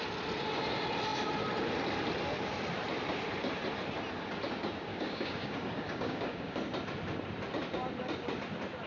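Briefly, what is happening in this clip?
Passenger train running past, its wheels clattering over the rails.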